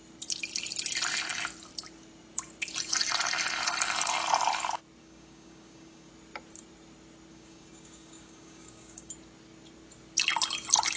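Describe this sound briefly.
Liquid being poured in several bursts.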